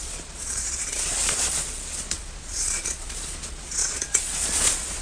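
Scissors cutting through shirt fabric along a seam: faint, irregular snips with the rustle of the cloth.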